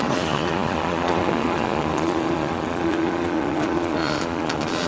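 Steady, fairly quiet engine and road noise inside a moving truck's cab, with a faint hum at one pitch from about two seconds in until near the end.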